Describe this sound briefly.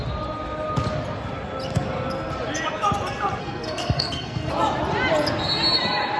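Indoor volleyball rally in a large gym: the ball is struck and bounces on the hard court floor in sharp, repeated hits, while players shout calls. The sound echoes through the hall.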